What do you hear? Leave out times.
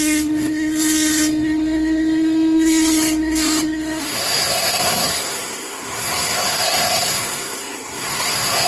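Electric paint sprayer running as stain is sprayed onto wooden chairs, a steady rushing motor-and-air noise.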